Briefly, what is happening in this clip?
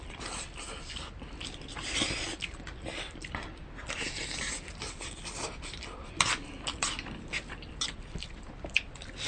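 Two people eating instant noodles: slurping strands, chewing, and forks clicking and scraping on plates, a string of short irregular sounds.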